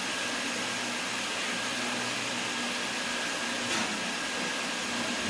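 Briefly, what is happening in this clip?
Steady whir of running workshop machinery.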